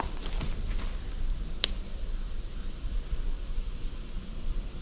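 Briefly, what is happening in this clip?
Footsteps crunching and rustling over scattered debris and brush.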